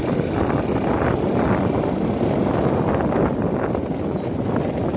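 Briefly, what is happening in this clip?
Steady rushing noise of a vehicle travelling along a road, heard from on board.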